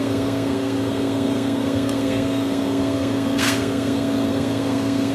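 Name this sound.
hum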